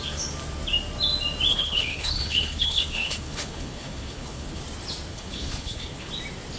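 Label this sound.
bird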